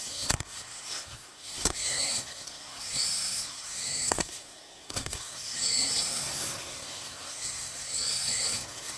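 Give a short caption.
Xray XB2 2024 2WD RC buggy with a 13.5-turn stock brushless motor, heard from onboard: the motor and drivetrain whine rising in pitch with each burst of throttle and dropping off again, over and over.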